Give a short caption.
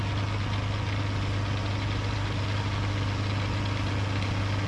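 International 1256 tractor's turbocharged six-cylinder diesel running steadily under load, a continuous even drone, as it powers a Schweiss snow blower throwing snow.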